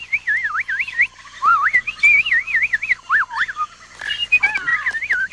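A fast warbling whistle, its pitch swooping up and down between high and middle notes almost without a break, with a short pause about three and a half seconds in before a softer run.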